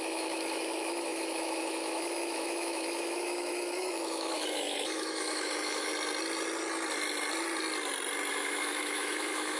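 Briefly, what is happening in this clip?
Simulated V8 engine sound from a radio-controlled Tamiya M1025 Humvee's sound unit, mostly idling steadily with small rises in pitch now and then as throttle is given. It sounds thin, with no deep bass.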